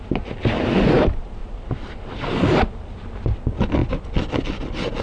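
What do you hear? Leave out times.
Hive equipment being handled: quick scraping, sliding strokes, with clusters of small clicks and knocks between them.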